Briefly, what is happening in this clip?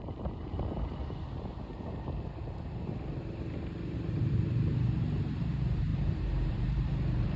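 A car driving on a wet road, with steady tyre and engine rumble.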